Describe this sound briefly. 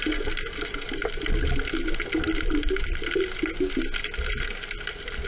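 Muffled underwater sound recorded by a submerged camera: water moving around the camera, with a few low thumps and a faint steady hiss.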